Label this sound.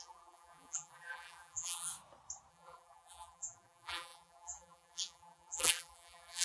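bird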